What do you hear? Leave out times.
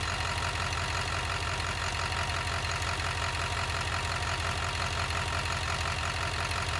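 Warm 7.3 L Power Stroke V8 turbodiesel idling at about 700 rpm with its valve covers off, a steady, even diesel clatter.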